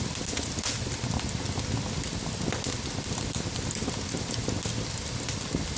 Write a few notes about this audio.
inside recording. stafsäter recordings. recorded july, 2008.